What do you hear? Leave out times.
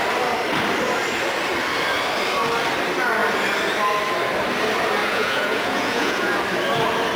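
Radio-controlled cars running on an indoor track, with many people talking in a large hall.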